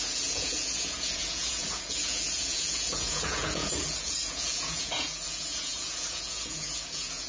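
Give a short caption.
High chirps like small birds over a steady low rumble.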